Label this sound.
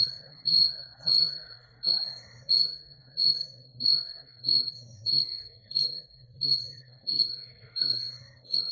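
animal call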